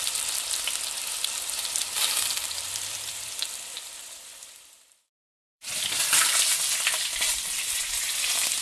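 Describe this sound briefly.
Gram-flour-coated green chilli rings sizzling as they fry in a nonstick pan, stirred with a wooden spatula that scrapes the pan surface.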